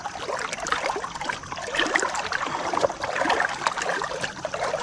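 River water splashing and churning, an uneven run of small splashes that stops abruptly at the end.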